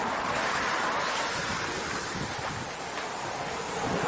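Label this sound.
car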